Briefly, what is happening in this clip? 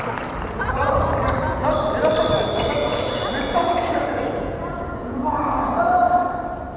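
Volleyball players' voices calling out across a large gymnasium, with a few sharp knocks of the ball being struck and hitting the wooden court.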